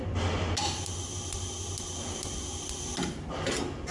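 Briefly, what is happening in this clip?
Gas burner running with a rushing hiss.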